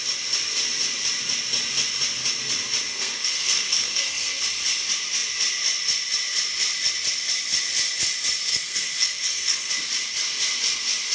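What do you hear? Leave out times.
Large vertical band saw running and ripping planks lengthwise: a loud, steady high-pitched hiss of the blade cutting through wood, its level pulsing quickly and regularly.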